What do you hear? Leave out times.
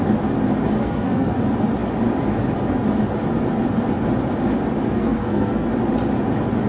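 Steady low hum and hiss of room noise with no distinct events.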